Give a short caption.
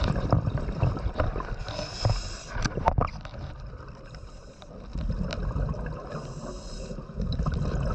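Scuba diver breathing through a regulator underwater.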